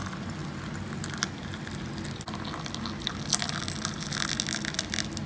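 Hot water poured from a metal kettle into two ceramic mugs over tea bags, one mug and then the other: a steady splashing pour with a brief break between the two.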